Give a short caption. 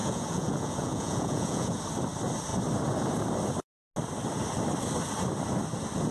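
Express passenger train running at speed, heard from on board: a steady rumbling, rushing noise of wheels on the track.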